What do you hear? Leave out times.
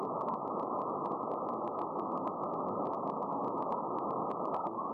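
Shortwave receiver's audio on 6180 kHz: a loud, steady hiss of band noise cut off above about 1 kHz by the receiver's narrow filter, with a rapid, irregular stream of sharp clicks from static or interference. No clear station signal stands out of the noise.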